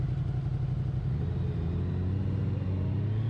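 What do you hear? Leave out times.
Honda Gold Wing's flat-six engine running steadily at low speed.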